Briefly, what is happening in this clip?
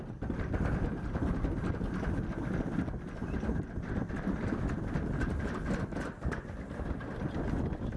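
Toboggan sled running fast down a stainless steel chute: a continuous rumble in the metal trough.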